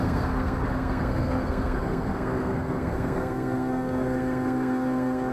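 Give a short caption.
RC airplane's motor and propeller running at a steady high throttle, heard from on board with wind rushing past.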